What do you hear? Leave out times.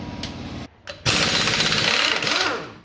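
Impact wrench hammering in three bursts, undoing the clutch pressure plate bolts. Each burst stops abruptly.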